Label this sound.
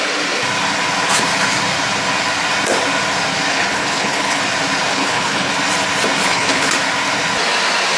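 knife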